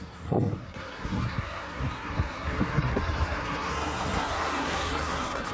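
Road traffic noise: a steady rush of passing vehicle engines and tyres over a low rumble, swelling a little and easing near the end.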